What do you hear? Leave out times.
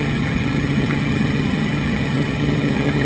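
The engine and propeller of a single-engine high-wing light plane in cruise, heard from inside the cabin as a steady drone.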